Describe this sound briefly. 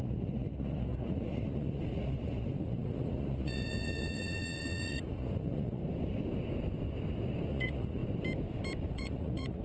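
Wind rushing over the microphone of a paraglider in flight, a steady noise throughout.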